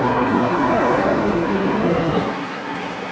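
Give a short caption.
Ocean surf breaking and rushing ashore as a steady roar of white water, with wind on the microphone.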